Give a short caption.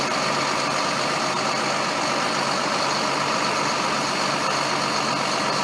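Tractor and Amadas peanut combine running steadily: a constant engine drone with a steady high whine above it.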